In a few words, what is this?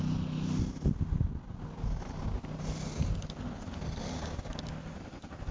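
vehicle engine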